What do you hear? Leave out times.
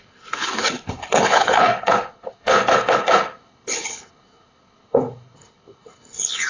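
Adhesive tape being pulled off its roll and torn, in a series of short, separate rasping bursts.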